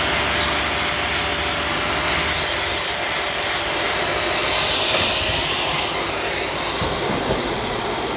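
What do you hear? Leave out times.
A steady background hum.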